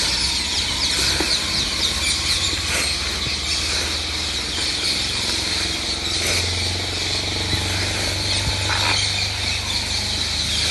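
Outdoor ambience: many small birds chirping high over a steady low rumble, with a few faint knocks.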